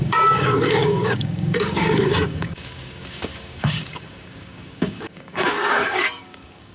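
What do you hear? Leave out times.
A spoon stirring and scraping chicken curry as it sizzles in an aluminium pot, with a few sharp knocks against the pot.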